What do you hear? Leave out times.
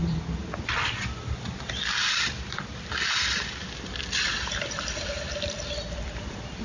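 Granulated sugar poured from a plastic bag into a plastic drink bottle: a few short hissing pours.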